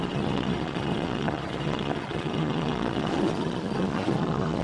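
Safari vehicle's engine running steadily, a continuous low hum heard from inside the vehicle.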